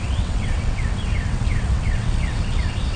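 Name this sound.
cardinal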